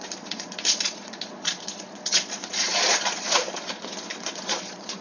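Crinkling of a trading-card pack's foil wrapper being handled and torn open, with quick rustles and clicks, busiest in the middle.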